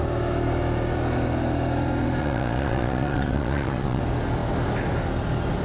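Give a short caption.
ATV's single-cylinder four-stroke engine running steadily as it rides a dirt trail, its pitch rising and falling slightly with the throttle.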